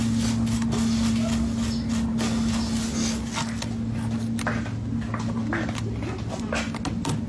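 Small hand tools working on an opened iPhone: a brush scrubbing the dirty inside, then light clicks and scrapes of metal tweezers on the parts, with one sharp click about seven seconds in. A steady low hum runs underneath.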